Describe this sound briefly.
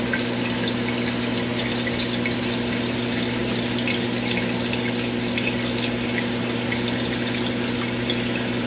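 Aquarium pump running: a steady electric hum under constant trickling, bubbling water.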